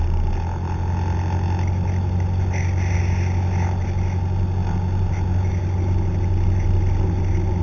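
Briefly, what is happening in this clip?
Piston engine and propeller of a single-engine light plane, heard from inside the cockpit, running steadily at low power while the plane moves on the ground.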